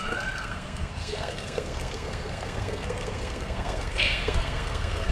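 Used engine coolant draining in a thin stream from a KTM Duke 200's opened drain-bolt hole and trickling steadily into a part-filled steel pot.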